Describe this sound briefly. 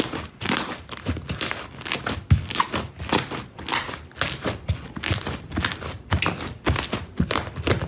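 Hands pressing, squeezing and kneading slime.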